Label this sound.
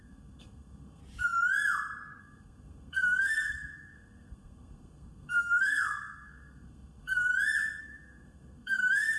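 bird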